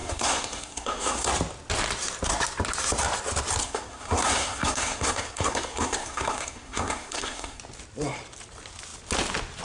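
Fiskars craft scissors cutting through a shrink-wrapped cardboard box: a run of irregular crunching snips as the blades bite the corrugated board, with crinkling of the plastic wrap as the box is handled. It thins out to a quieter stretch near the end.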